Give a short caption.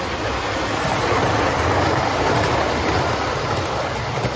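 Model trains running on the layout's track.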